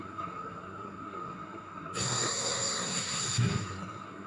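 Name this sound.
ventilator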